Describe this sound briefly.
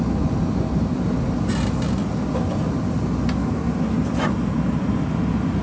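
JCB 3DX backhoe loader working its backhoe arm: the diesel engine runs steadily under load, with a thin hydraulic whine on top. Scattered clanks and scrapes come from the steel bucket digging into gravel.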